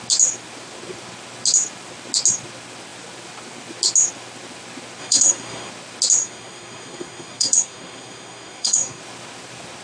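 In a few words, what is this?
computer mouse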